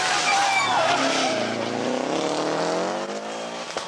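Rally car engine at high revs, its pitch climbing steadily through the second half as the car accelerates, over loud tyre and road noise.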